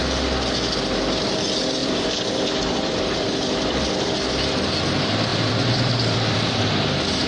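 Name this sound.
mixer truck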